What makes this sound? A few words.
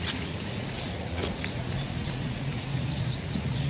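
birds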